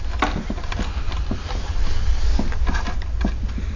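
Irregular light taps and clicks of fingers pressing epoxy putty onto a hollow plastic intake manifold and shifting it on the bench, over a steady low rumble.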